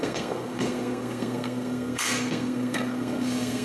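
An interior door being opened: a few light clicks and knocks, with one brief, louder swishing scrape about two seconds in, over a steady low hum.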